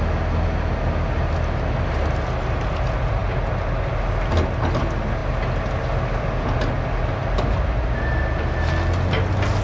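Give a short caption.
Heavy diesel machinery running steadily as a log loader sets a log onto a log truck's load, with a few scattered knocks and clicks from the grapple and logs.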